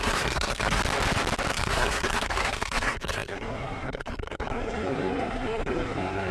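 Heavy machinery engine running with a steady hum, under a loud rushing noise that drops away about three seconds in, with scattered clicks and knocks.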